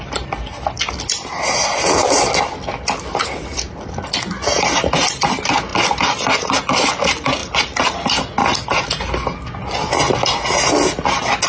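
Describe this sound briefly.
Close-miked eating of spicy cup noodles: steady wet chewing and mouth clicks.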